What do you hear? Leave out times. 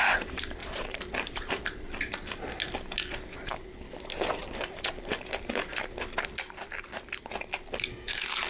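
Close-miked eating: crisp crunching bites and chewing of fried food, many sharp crackles in quick succession, with wet sounds of fingers mixing panta bhaat, rice soaked in water. A faint steady hum runs underneath.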